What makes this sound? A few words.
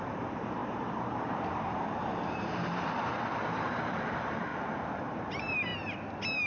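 hawk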